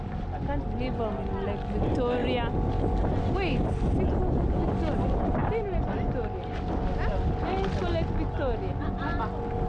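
A motorboat under way: the engine runs steadily under rushing, splashing water along the hull, with wind buffeting the microphone.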